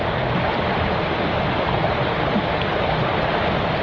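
Steady rush of water pouring over a low concrete ramp and churning in the channel below it.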